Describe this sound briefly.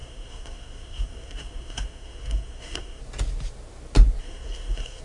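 Football trading cards handled and sorted by hand: scattered light clicks and taps of card edges.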